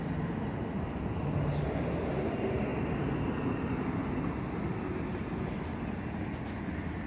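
Steady hum of road traffic, swelling slightly about one and a half to three and a half seconds in.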